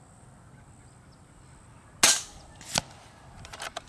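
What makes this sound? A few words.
air rifle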